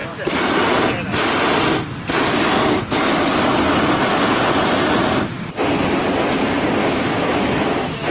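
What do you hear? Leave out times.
Hot-air balloon being inflated: a steady loud droning.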